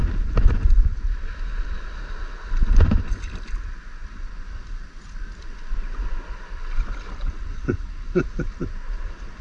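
Shallow saltwater sloshing and gurgling with wind rumbling on the microphone, swelling louder about two and a half seconds in.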